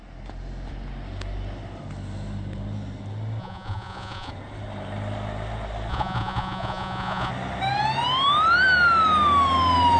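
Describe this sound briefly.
Fire engine sirens.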